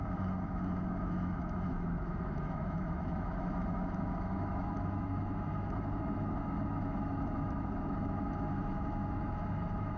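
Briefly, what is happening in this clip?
Inline-four sport motorcycle engine heard from on board, running steadily at cruising speed.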